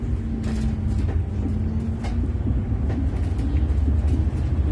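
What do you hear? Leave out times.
Iveco Urbanway 18M articulated city bus driving, heard from inside near the doors: a steady low rumble.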